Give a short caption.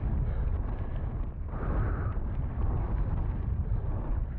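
Heavy wind buffeting on a helmet-mounted camera's microphone during a fast downhill mountain-bike descent, over the hiss of tyres on a loose dirt trail, with a few sharp knocks from the bike over bumps.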